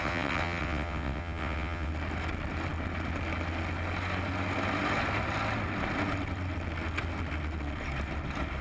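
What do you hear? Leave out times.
Racing kart engine heard from on board, running hard around a dirt oval.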